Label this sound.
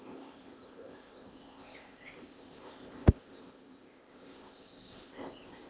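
birds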